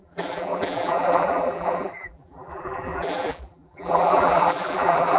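Gravity-feed paint spray gun hissing in three trigger pulls: a burst of about two seconds, a short one past three seconds in, and a longer one from four seconds in. Each opens with a brief sharper hiss of air. The gun's pattern control is opened only about one turn from closed, so it is test-spraying Cerakote as a narrow dot for detail work.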